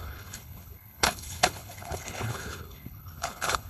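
Small knife cutting into the brittle brood comb of a native stingless bee nest: faint crunching and scraping, with two sharp clicks about one and a half seconds in and a few smaller ones near the end.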